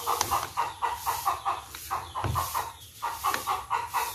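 A chicken clucking in a quick, steady run of short notes, several a second.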